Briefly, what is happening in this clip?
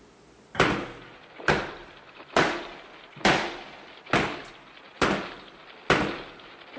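Gunfire.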